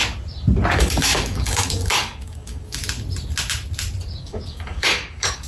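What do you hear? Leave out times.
Sharp metal knocks and clicks from a hydraulic floor jack as it is worked and let down, setting the car onto a furniture dolly.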